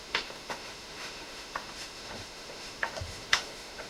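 Scattered light clicks and taps of hands handling metal exhaust parts on a motorcycle: about half a dozen separate ticks, the sharpest about three and a half seconds in.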